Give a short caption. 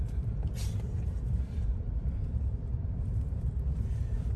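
Steady low rumble of a Ford Bronco driving on a dirt trail, heard from inside the cabin.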